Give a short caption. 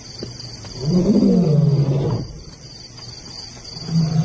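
Lions calling in a series of deep roars.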